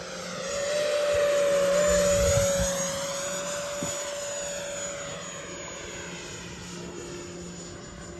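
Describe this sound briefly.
Fly Fans JAS-39 Gripen 70 mm electric ducted-fan model jet flying past.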